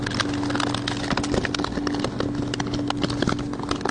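Irregular small plastic clicks and ticks as a Frigidaire oven controller board's plastic housing is pried open with a small tool and handled, over a faint steady hum.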